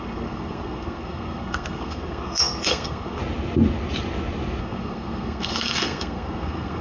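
Craft supplies handled on a tabletop: two sharp clicks about two and a half seconds in, then a dull thump a second later as a plastic squeeze bottle of decoupage glue is set down, and a brief papery rustle near the end.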